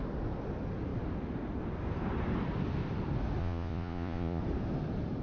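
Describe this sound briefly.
Surf washing up a beach, with gusty wind buffeting the microphone.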